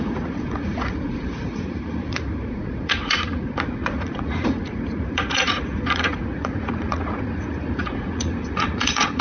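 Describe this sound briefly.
Vehicle-shaped puzzle pieces being lifted out of a red plastic toy tray and set down on a table: a scattered series of sharp clacks and taps.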